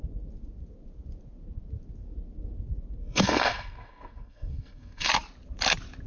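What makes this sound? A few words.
shotgun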